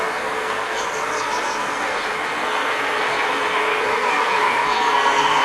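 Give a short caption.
DÜWAG low-floor tram approaching along its track.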